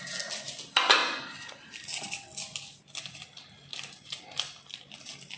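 Close handling noise: a louder scrape about a second in, then scattered small clicks and taps, over a low steady hum.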